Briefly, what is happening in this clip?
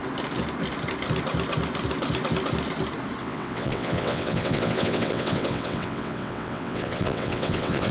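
Sewing machine stitching lace onto a blouse's back neck.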